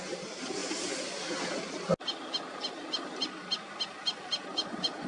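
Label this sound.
bush ambience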